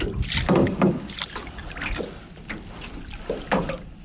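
Water splashing and a few sharp knocks as a landing net is worked in the water beside a small boat to scoop up a large flathead. The loudest splash or knock comes just under half a second in.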